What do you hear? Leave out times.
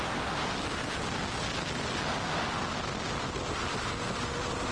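Kawasaki Ninja ZX-10R's inline-four engine running on the move, under a steady rush of wind on the microphone. The engine note is faint beneath the wind and shifts in pitch a few times as the speed changes.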